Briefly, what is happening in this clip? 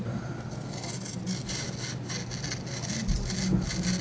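Knife blade of 20CV steel slicing through a sheet of paper, a soft hissing rustle that comes in stretches with a pause or two. The cut is smooth, with no gritty catching, the sign of a very sharp edge.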